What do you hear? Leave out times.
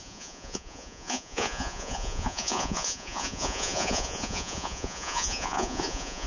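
Scattered small clicks and taps of plastic and a hand tool as a washer-dryer's control board is prised out of its plastic housing.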